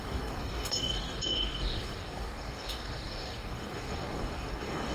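A coin flicked into the air: a sharp metallic ping about a second in with a high ringing tone, a second ringing ping half a second later, then a fainter rapid fluttering ring.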